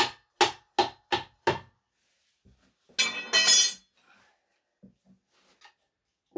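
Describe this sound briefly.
Steel-on-steel knocking and clanking as a pry bar levers at a BMW rear differential's output flange.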